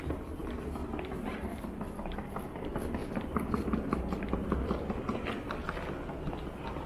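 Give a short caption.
Airport terminal ambience.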